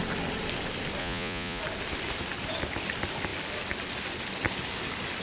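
Water in a shallow stream: a steady hiss with scattered small drips and ticks, and one sharper click about four and a half seconds in.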